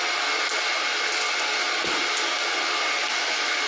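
Steady low hiss of room tone, with two faint clicks, about two-thirds of a second and two seconds in, as gloved hands handle a swollen lithium iron phosphate cell pack and set it down.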